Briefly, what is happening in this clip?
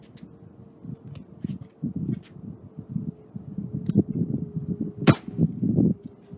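A single shot from an Umarex S&W M&P 45 CO2 air pistol firing a .177 pellet.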